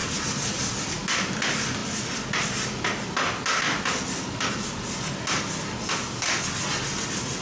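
Hand writing: faint, short scratchy strokes of a pen or marker, about a dozen, at an uneven pace as the answer line is written out.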